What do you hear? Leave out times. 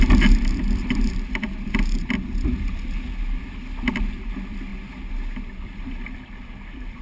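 Rushing wind and water noise on a sailing yacht under way in a stiff breeze.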